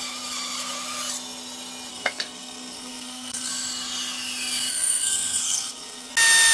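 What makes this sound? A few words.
band saw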